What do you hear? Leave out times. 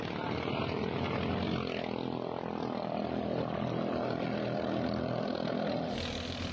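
Engines of ketinting longtail racing boats running flat out on the water, a loud continuous buzzing drone.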